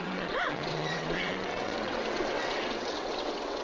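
Steady rain with a vehicle engine whose low note slowly rises as it drives off. A short, high cry cuts in about half a second in and is the loudest sound.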